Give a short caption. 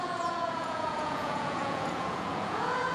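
Fire engine's diesel engine idling.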